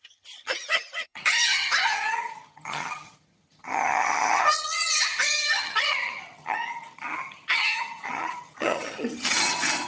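A puppy whining and yipping in short, high cries mixed with barks, with a run of wavering cries about four and a half seconds in.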